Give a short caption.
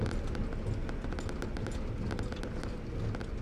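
Car driving over rough paddock ground, heard from inside the cabin: a steady low engine and road rumble with a rapid, irregular run of sharp knocks and rattles from the bumpy ground.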